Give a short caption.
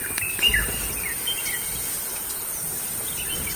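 Forest ambience.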